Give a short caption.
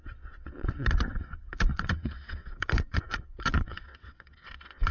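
Close handling noise.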